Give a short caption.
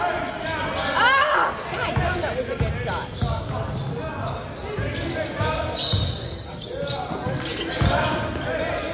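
Basketball game on a hardwood gym court: sneakers squeaking on the floor in several short bursts, the ball bouncing on the dribble, and players' voices echoing through the large hall.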